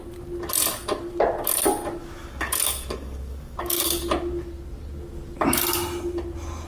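12 mm socket ratchet wrench clicking in short bursts, about one a second, as it is worked back and forth to tighten a bolt on a motorcycle saddlebag rack.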